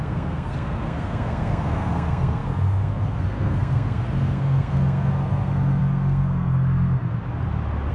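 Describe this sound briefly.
Street traffic: vehicle engines running and passing, a steady low engine hum that shifts in pitch a few times.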